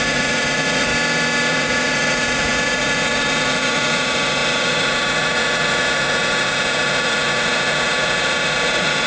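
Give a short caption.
Shop-built 5 gpm hydraulic pump, belt-driven by an electric motor, running steadily with a constant hum and whine made of several fixed tones while it pre-lubricates the bearings of a diesel locomotive's engine.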